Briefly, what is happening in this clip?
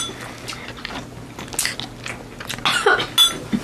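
Two people eating noodles: chewing, with scattered sharp clinks of a fork and chopsticks against ceramic bowls, some ringing briefly.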